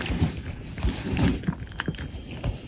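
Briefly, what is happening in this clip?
Domestic cat eating chunky wet food from a bowl: faint, irregular chewing and smacking clicks.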